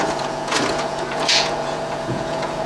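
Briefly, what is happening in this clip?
Steady hum of projection-room machinery with a fixed whine, under repeated metallic clicks and clanks as a film projector's metal reel magazine and film reel are handled and the film is threaded.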